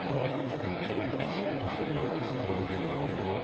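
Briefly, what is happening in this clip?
Indian Railways express passenger train running past at close range: a steady, loud noise of coach wheels on the rails with faint scattered clatter.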